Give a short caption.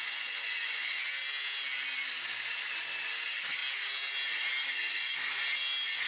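Milwaukee M18 cordless angle grinder with a cup-style wire wheel running against rusty steel seat brackets, scouring off scale and flaking rust: a steady, loud scouring noise over the hum of the motor.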